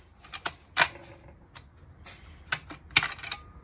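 Light clicks and knocks of an M1 Garand's action being handled after a light strike, where the round failed to fire. A louder run of sharp metallic clacks comes a little over three seconds in.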